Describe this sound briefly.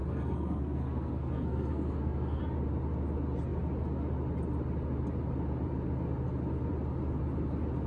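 Steady jet airliner cabin drone heard at a window seat in flight.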